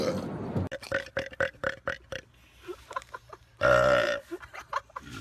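A person burping loudly: one long belch right at the start and another, the loudest, about three and a half seconds in, with short choppy sounds between.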